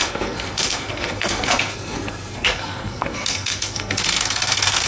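Ratchet wrench working on a dirt bike's front axle and fork bolts: scattered metal clicks and knocks, then about a second of fast, even ratchet clicking near the end.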